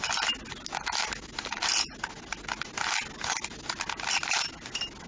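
Plastic 3x3 Rubik's cube being turned by hand: its layers click and scrape in about six short bursts, one quick turn after another.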